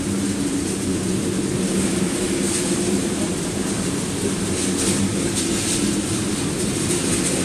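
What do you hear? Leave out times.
Covered hopper cars of a sand train rolling past: a steady rumble of steel wheels on rail.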